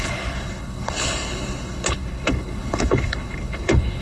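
Plastic clicks and knocks from handling the snapped-off steering-column stalk of an Arcfox T5, which hangs loose by its wires: a handful of short sharp clicks, the loudest near the end.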